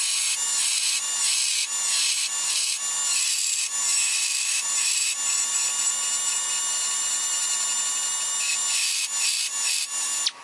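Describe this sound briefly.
A die grinder spins a cone-shaped carbide burr, cutting into cast aluminum to grind out old weld tacks. It gives a steady high-pitched whine.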